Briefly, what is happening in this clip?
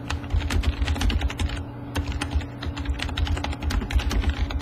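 Carolina wren pecking at mealworms and seed on a feeder tray.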